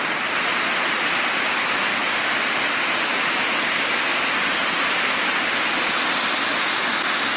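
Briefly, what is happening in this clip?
Tiered waterfall splashing down over rock ledges: a loud, steady rush of falling water.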